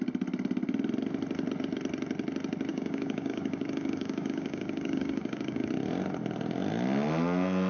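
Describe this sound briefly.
Engine of a 37% scale Ultimate RC biplane running at low throttle.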